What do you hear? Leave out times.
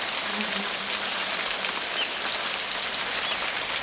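Rain falling on a river's surface: an even hiss with many small drop patters, over a steady high-pitched drone.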